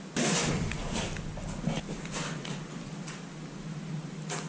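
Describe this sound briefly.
Hands pressing and adjusting a glued ceiling cornice molding against the wall.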